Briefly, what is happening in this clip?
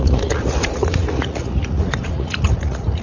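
Golden snub-nosed monkey chewing and biting food: a run of sharp, irregular crunching clicks over a low background rumble.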